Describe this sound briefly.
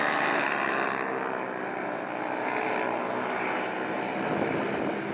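Several speedway motorcycles' 500 cc single-cylinder methanol engines racing together, their pitch rising and falling as the riders throttle through the bends.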